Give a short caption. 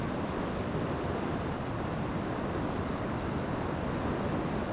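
Loud, steady rush of airflow buffeting the onboard camera's microphone on an FPV flying wing in flight.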